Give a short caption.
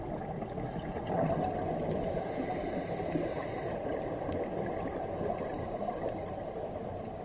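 Underwater sound of a scuba dive: a steady low rush and gurgle of water.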